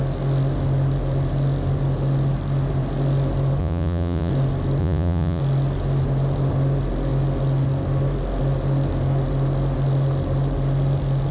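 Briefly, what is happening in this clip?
Rigid inflatable boat's engine running steadily at speed, a loud even low drone, with water rushing along the hull.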